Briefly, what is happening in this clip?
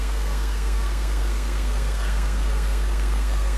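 Steady electrical hum with an even hiss: the recording's background noise, with no distinct sound event.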